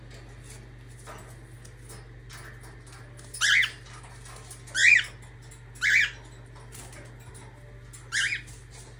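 Cockatiel giving four short, sharp contact calls, each sweeping upward in pitch, spread over about five seconds.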